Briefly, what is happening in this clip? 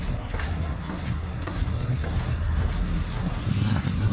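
Footsteps on wooden boardwalk planks, a hollow, regular walking clatter, over a steady low rumble of wind on the microphone.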